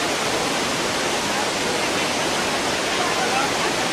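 Huangguoshu Waterfall and the cascades below it: water rushing in a loud, steady, unbroken wash of noise.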